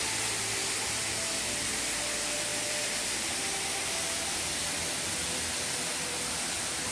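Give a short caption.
Waterfall: many streams of water falling from a cliff onto rocks and into a pool, a steady rushing hiss.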